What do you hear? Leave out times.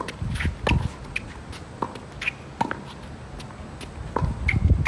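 Tennis racket hitting a ball again and again.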